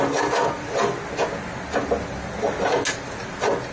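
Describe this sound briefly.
Metal parts of a garden tractor attachment knocking, clicking and scraping as they are worked into place by hand: a bolt being slid through a mounting hole. Short irregular knocks.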